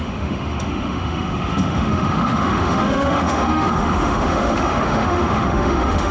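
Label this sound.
tram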